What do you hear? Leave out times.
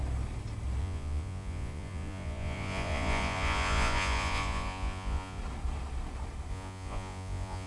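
Car driving, heard from inside the cabin: a steady low rumble of engine and road noise.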